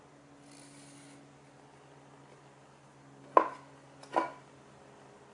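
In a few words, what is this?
wood block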